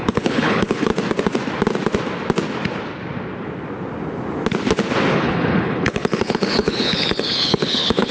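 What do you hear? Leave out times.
Professional firework display.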